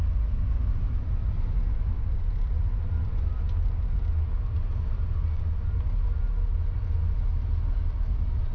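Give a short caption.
Steady road and drivetrain rumble of a Mercedes-Benz OC500RF 2542 diesel coach under way, heard from inside the passenger cabin, deep and even with no marked changes.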